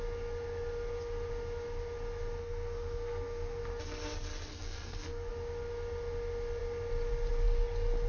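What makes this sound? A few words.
arc welder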